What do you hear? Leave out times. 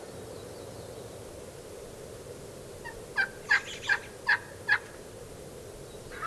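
Wild turkey calling: a run of five loud, sharp yelps in quick succession.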